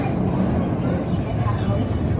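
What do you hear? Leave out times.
Electric suburban train heard from inside the carriage while moving: a steady low rumble of wheels on track.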